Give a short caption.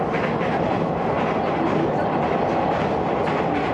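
Electric commuter train running over rails as it crosses a river bridge, heard from inside the carriage: a steady rumble of wheels on track with light clacking.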